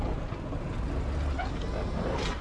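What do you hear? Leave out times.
Ford F-250's 6.2-litre V8 engine running as the truck plows snow, heard from inside the cab, with the plow blade pushing snow.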